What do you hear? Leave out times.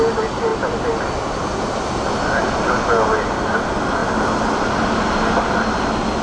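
Boeing 747-400 jet engines running at taxi power as the jet turns onto the runway: a steady, broad noise heavy in the low end that does not rise or fall.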